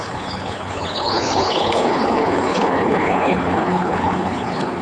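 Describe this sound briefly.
Small birds singing and chirping in short, rapid calls over a steady low hum.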